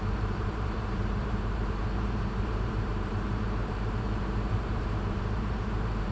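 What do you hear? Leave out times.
A steady, low mechanical drone of a motor or machine running at an even pitch and level, with no knocks or changes.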